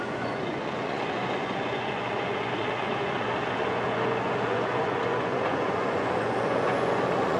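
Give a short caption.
Train running on the rails.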